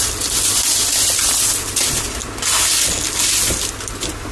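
Rustling and crinkling of packaging waste being gathered up and handled, with small irregular taps.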